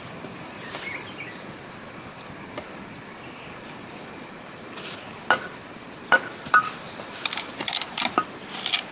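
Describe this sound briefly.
Bamboo being chopped with a blade.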